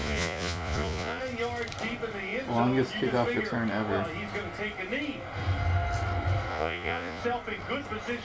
Qualla Dr. Boulder CO - Iono